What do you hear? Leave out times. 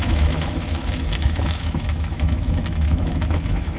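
Wood fire burning in a clay tandoor oven.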